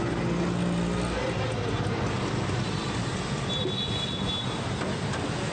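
Steady street traffic noise, with a brief thin high-pitched tone about three and a half seconds in.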